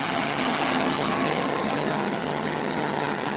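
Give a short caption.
A car driving past.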